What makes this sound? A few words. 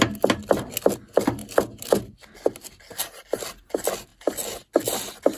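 brush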